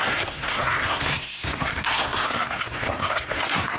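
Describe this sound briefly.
Full-suspension mountain bike on knobby Maxxis Minion DHF tyres riding fast along a dirt trail covered in dry leaves: a steady rush of tyres crunching through leaves, with many rattles and knocks from the bike over bumps.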